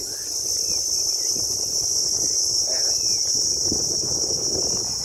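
Steady, high-pitched drone of an insect chorus that does not let up, over a low, uneven rumble.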